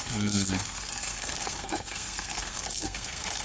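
Water pouring from a hand pump's spout into a bucket, a steady splashing stream.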